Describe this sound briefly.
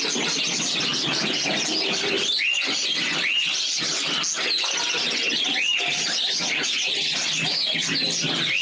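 Many caged lovebirds and other small parrots calling at once: a loud, continuous high-pitched chatter full of short, repeated chirps.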